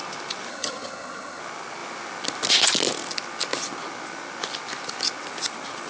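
Handling noise from plastic guitar picks with metal split rings being swapped in the fingers: a short burst of rustling and clicking about three seconds in, with a few faint clicks around it.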